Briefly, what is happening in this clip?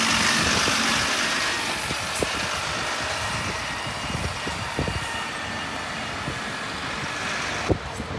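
A bus passing by on the road.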